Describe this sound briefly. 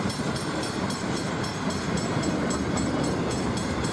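Container freight train wagons rolling steadily past over a level crossing: steel wheels running on the rails.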